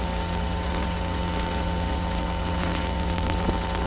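Steady electrical mains hum with hiss on an old videotape audio track, with no programme sound over it. There is one faint click about three and a half seconds in.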